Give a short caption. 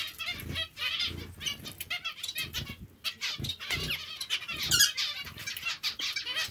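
Zebra finches bathing and drinking at a metal water bowl: irregular small splashes and quick wing fluttering, with the birds' chirping calls running through.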